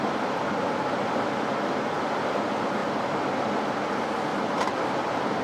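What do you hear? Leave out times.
Steady rushing hum of a biosafety cabinet's blower fan and airflow.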